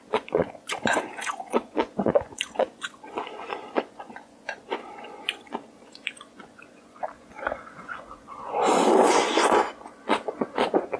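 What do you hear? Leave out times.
Close-miked eating of cold raw-fish soup (mulhoe) with noodles, raw seafood and shredded vegetables: rapid wet crunching and chewing clicks throughout.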